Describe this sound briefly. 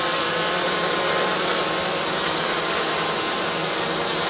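Honey bees buzzing at the hive entrance, a steady wavering hum.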